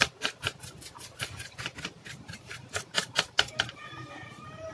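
Quick, even clicking taps of fingers on a laptop motherboard at its fan and heatsink corner, about five a second, stopping about four seconds in.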